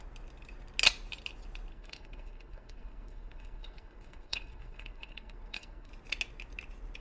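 Plastic Happy Meal toy pieces clicking and scraping as a McNugget Buddy figure is pushed into its pumpkin costume, with a sharp click about half a second in.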